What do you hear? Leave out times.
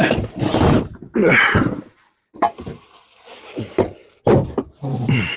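A car's removed fuel tank being handled and tipped to empty it: a few light clicks.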